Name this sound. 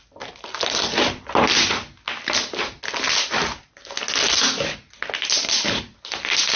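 slime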